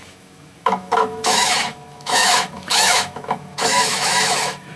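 Small cordless drill-type string winder on an acoustic guitar's tuning peg: a string of short mechanical bursts and rattles as it is fitted and tried, then, near the end, the motor starts running steadily, turning the tuner to slacken the A string.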